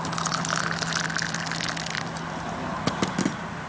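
Hot water poured from a kettle into a ceramic mug of plastic granules, splashing for about two seconds. A few sharp clicks follow about three seconds in.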